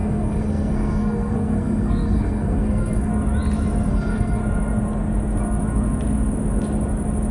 Maribor, Mestni park - multifaceted evening soundscape
amazing soundscape at Mestni park: crickets, people, distant soccer match, church bells, the hypnotic drones from the mill near Maribor station
(SD702 Audio Technica BP4025)
1 August 2012, 20:45